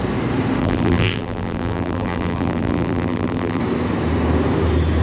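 Road traffic passing close by: a steady rumble of engines and tyres, with a short hiss about a second in and the rumble swelling near the end as a vehicle goes past.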